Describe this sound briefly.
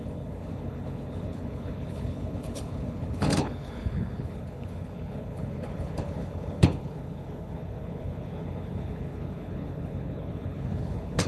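Diesel truck engine idling steadily.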